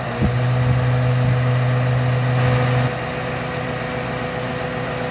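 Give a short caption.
Scania R520 truck's V8 diesel idling steadily while the hooklift arm is worked.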